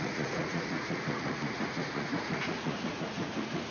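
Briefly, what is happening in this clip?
Vibrating pan feeder running under a load of crushed stone: a loud, steady, fast rattle of rock shaking and sliding on the steel pan.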